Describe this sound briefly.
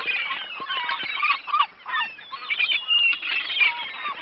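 A flock of fowl calling over one another: a dense, continuous chatter of many short overlapping calls.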